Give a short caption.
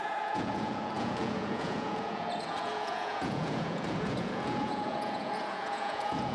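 A basketball bouncing on a hardwood gym floor during live play, with short sharp impacts and indistinct voices from players and spectators echoing through the hall.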